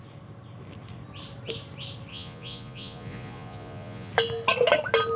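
Small birds chirping in a quick series, about three short calls a second. Near the end comes a louder burst of clinking with short ringing tones, a spoon against the steel mixing bowl.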